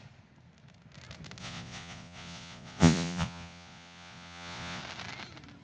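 Aerial firework shells: a stretch of fine crackling about a second in, then a loud bang about three seconds in, followed closely by a second, smaller bang, and a fainter hiss afterwards.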